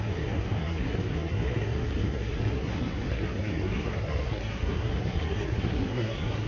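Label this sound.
ambient noise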